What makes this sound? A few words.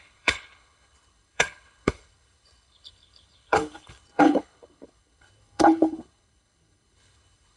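axe chopping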